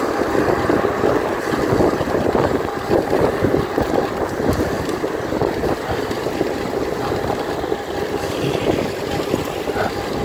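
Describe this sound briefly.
Wind buffeting the microphone of a moving e-bike, with a steady rush of tyre and road noise.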